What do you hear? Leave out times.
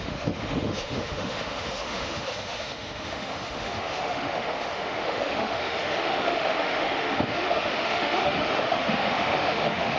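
Steam train hauled by an LMS Stanier Class 5 4-6-0 'Black Five' locomotive passing close by. The locomotive comes by first.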